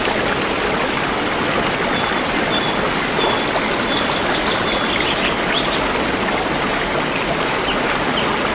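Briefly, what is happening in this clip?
Nature ambience.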